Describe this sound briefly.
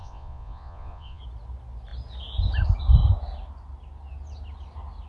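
Songbirds singing in short, repeated chirping phrases.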